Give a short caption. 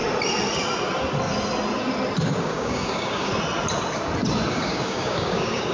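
Table tennis balls clicking off bats and tables, a few scattered sharp hits over steady background noise.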